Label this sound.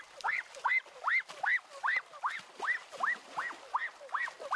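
animal call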